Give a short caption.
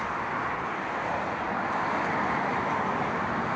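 Road traffic crossing the Mid Hudson Bridge: a steady rush of passing cars.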